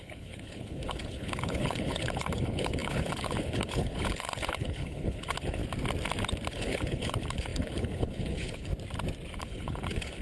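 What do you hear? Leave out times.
Downhill mountain bike (Mondraker Kaiser) descending a rough dirt trail at speed: the frame and parts rattle and clatter continuously over the bumps, over the rush of tyres on dirt and gravel.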